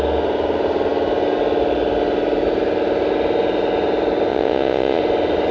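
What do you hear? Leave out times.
Scale RC Bobcat T770 compact track loader model running: a steady engine drone.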